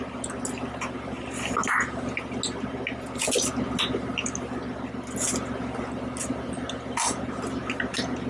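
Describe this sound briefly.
Close-miked eating of ice cream and Oreo cookies from a spoon: wet mouth clicks and smacks.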